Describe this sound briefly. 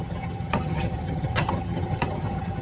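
Steady low hum of a portable butane gas stove's burner under a pot of boiling water, with a few light clicks scattered through it.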